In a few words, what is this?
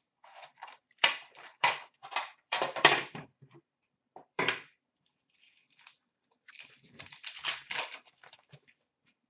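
card packs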